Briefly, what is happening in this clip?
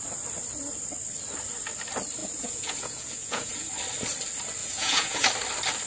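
Steady high-pitched drone of insects in the background.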